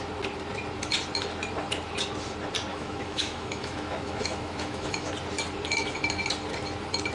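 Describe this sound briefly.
Chopsticks clinking and tapping against glass bowls and a metal hot pot during eating: scattered light clinks that ring briefly, over a faint steady hum.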